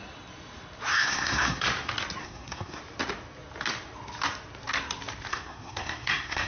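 A German shepherd grabbing and mouthing a hard plastic toy car on stone floor tiles: a burst of scuffling about a second in, then rapid, irregular clicks and clatter.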